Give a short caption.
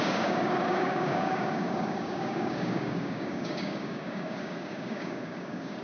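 WMATA Kawasaki 7000-series Metro train pulling out of an underground station.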